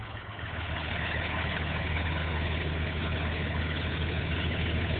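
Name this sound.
engine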